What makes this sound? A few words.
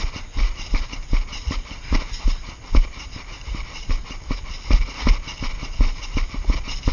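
footsteps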